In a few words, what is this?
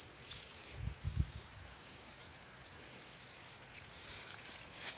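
insect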